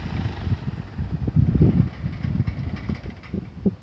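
Wind buffeting the microphone: irregular low rumbles that come in gusts, strongest about two seconds in and dying down near the end.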